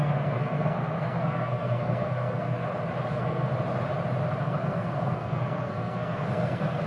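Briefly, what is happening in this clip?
A field of IndyCar racing cars lapping slowly in a tight formation at reduced speed: a steady, even drone of many engines with no single car passing.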